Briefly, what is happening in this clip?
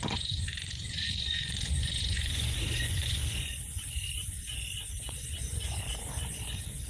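Frogs calling in a dense pulsing chorus with insects trilling.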